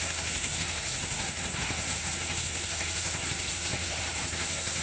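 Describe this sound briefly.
Log band saw running steadily while its blade rips lengthwise through a large log: a loud, constant low machine hum under the hiss of the blade in the wood.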